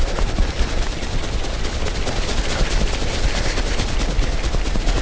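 Wind buffeting the camera's microphone: a loud, steady rumbling noise full of fine crackles, with no letup.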